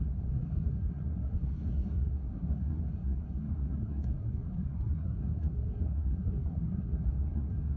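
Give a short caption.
Steady low rumble inside the upper deck of a bilevel E531-series Green car, with a few brief clicks.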